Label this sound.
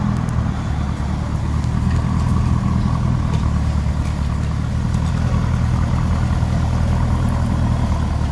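car engine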